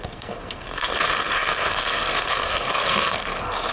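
Thin hot-foil transfer sheet being peeled back off a plaster surface after ironing: a continuous crinkling and crackling that starts about a second in.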